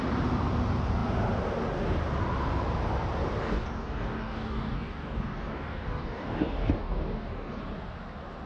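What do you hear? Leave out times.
Road traffic going by.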